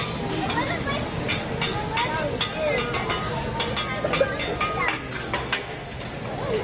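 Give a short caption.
Hibachi chef's metal spatula chopping and clacking on a steel teppanyaki griddle.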